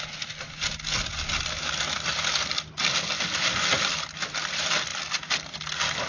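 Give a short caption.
Aluminium foil and baking paper crinkling and crumpling as fish are wrapped into parcels for cooking.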